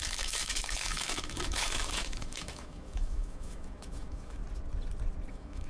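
Foil wrapper of a Bowman Draft baseball card jumbo pack being torn open and crinkled, loudest about one and a half seconds in. Then softer clicks of the cards being handled.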